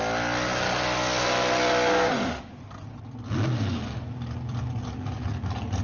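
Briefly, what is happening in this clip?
Drag racing engines. Short throttle blips come first.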